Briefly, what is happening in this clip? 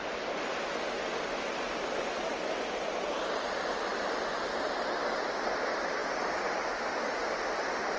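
Fast, muddy floodwater rushing through a swollen river channel close by: a loud, steady rush of turbulent water.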